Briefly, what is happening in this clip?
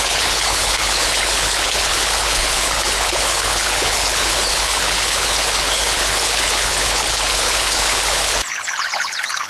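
Rainforest water ambience: a dense, steady hiss of falling water with faint short chirps.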